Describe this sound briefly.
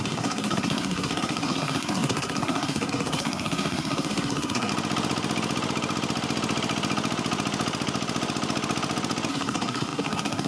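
Onan diesel engine of an Economy garden tractor running steadily while the tractor drives along, loud, with a fast even pulse.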